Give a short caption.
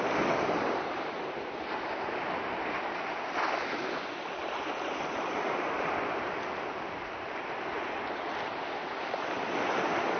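Small lake waves breaking and washing up a sandy shore, with wind buffeting the microphone.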